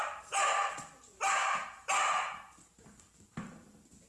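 Border collie barking: four loud barks about half a second to a second apart, then a weaker one near the end, each echoing off the walls of a large bare shed.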